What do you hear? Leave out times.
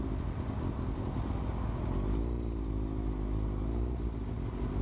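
Onboard sound of a sport motorcycle's engine running at a steady cruise, under heavy low wind rumble.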